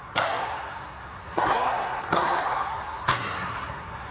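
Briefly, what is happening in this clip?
Padel ball struck by rackets back and forth in a rally.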